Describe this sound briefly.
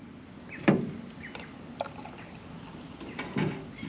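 Coffee gear being handled on a vehicle's tailgate: a series of separate knocks and clinks as cups and a coffee maker are picked up, set down and poured from.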